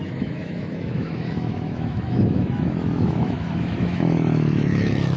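A motor vehicle passing on the road: engine noise grows about two and a half seconds in and is loudest and steady over the last second and a half.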